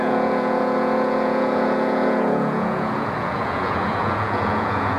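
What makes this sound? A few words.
goal horn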